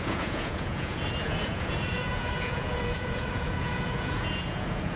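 Steady rumble of road traffic, with a vehicle horn held as one long steady tone for about two and a half seconds in the middle.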